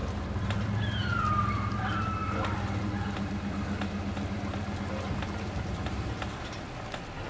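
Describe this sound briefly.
Distant thunder.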